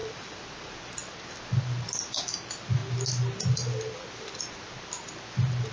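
Small plastic clicks and ticks of fingers handling the thin cables and clips inside a laptop's display lid, scattered and irregular. A faint low hum comes and goes between them.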